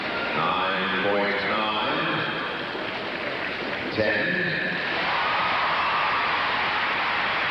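Arena public-address announcer reading out the judges' marks, with a steady crowd noise swelling about four seconds in and holding as the scores come up.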